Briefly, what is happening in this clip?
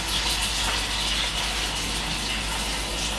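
Steady rush of running water in a kitchen, with a few light clicks.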